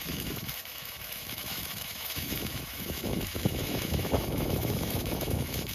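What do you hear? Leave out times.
Stick-welding arc crackling and hissing as an old 6013 rod burns at about 90 amps on DCEN into quarter-inch mild steel plate, fed by a tiny handheld stick welder.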